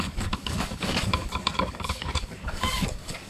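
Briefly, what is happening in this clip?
Screwdriver working the screws inside a handgun safe's housing: an irregular run of small clicks, taps and scrapes of the tool against metal and plastic.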